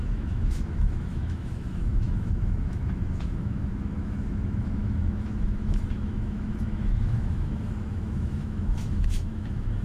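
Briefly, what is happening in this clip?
Cabin noise inside a moving GAZ A64R45 minibus: a steady low engine and road rumble with a constant hum, and occasional light clicks.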